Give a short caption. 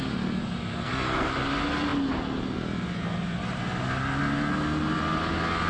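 Yamaha R15 V3's 155 cc single-cylinder engine heard from onboard on a track lap, its pitch rising and falling with throttle and gear changes, under steady wind rush on the microphone.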